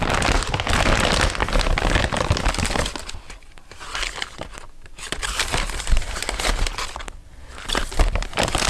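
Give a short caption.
Hands rummaging through a bag full of plastic and foil face-mask sachets and skincare packets: a loud, continuous crinkling and rustling of the wrappers.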